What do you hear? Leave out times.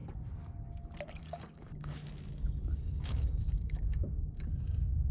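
Wind rumbling on a head-mounted action camera's microphone over water sloshing around a small boat, with scattered clicks and rustles of handling fishing gear.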